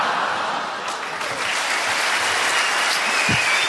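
A large theatre audience applauding steadily, a sustained round of clapping that greets a comedian's punchline.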